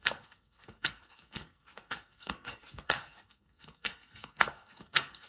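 A tarot deck being shuffled by hand: a quick run of card rustles and slaps, about three a second.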